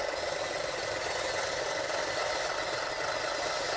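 Radio-controlled model construction machines (bulldozers, dump truck, dragline) running together with a steady, even engine-like mechanical noise.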